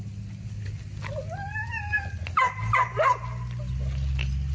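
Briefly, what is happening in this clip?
American pit bull terrier barking in quick bursts of three or four, with high whines in between, over a low steady hum.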